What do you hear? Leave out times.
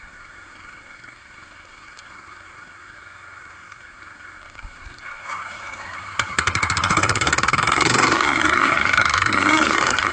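Garden pulling tractor's engine: a few faint knocks.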